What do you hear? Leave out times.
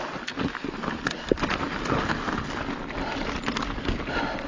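Mountain bike rolling over a rocky, gravelly trail: tyres crunching over rock and grit, with frequent rattles and knocks from the bike.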